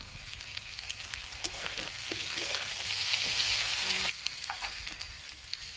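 Potatoes and onions sizzling in hot oil in a pan while being stirred, with a spatula clicking and scraping against the pan. The sizzle swells, then drops abruptly about four seconds in.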